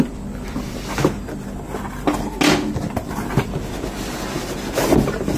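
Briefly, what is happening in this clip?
Cardboard shipping carton being cut open with scissors and handled.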